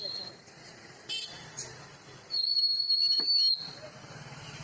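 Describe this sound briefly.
Vehicle horns honking in street traffic.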